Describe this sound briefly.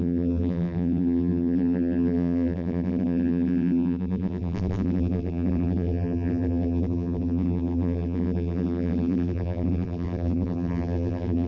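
Fuel-injected two-stroke (TPI) enduro motorcycle ridden on a muddy trail, its engine revving up and falling back again and again as the throttle opens and closes.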